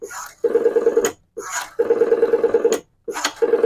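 Rotary dial on a Western Electric 233 three-slot payphone being dialed. A tone on the line is broken into rapid, even pulses in a burst for each digit, with short pauses and clicks between digits as the dial is wound and released.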